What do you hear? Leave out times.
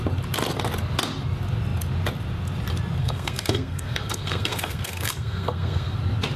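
Scattered clicks, taps and light rattles of plastic and metal laptop parts being handled as the motherboard and cooling fan are lifted out of the chassis and their connectors unplugged, over a steady low hum.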